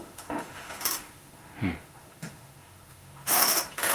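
Jelly beans clicking and rattling in a bowl as fingers sort through them, with a louder clatter near the end.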